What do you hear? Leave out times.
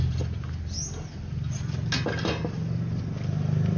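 A small engine running steadily.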